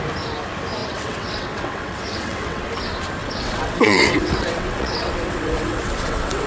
Rue du Commerce 75015 - Café recording - 'A La Tour Eiffel'
Recording the street ambience at 'A La Tour Eiffel' Café - Zoom H1
Paris, France